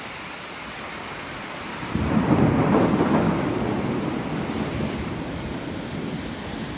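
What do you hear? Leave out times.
Thunder.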